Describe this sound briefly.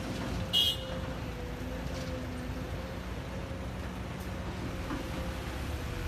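Kobelco SK200 hydraulic excavator's diesel engine running steadily under load with a steady whine while it works, loading soil into a dump truck.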